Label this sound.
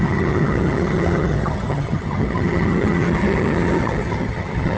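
train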